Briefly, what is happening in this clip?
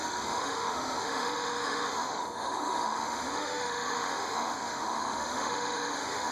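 Tecumseh TC-II 49cc two-stroke power head running a geared drill as its auger bores a 1-inch hole into thick oak.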